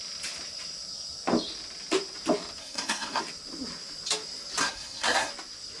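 Crickets chirping steadily in the background, with a handful of short knocks about one and a half to five and a half seconds in.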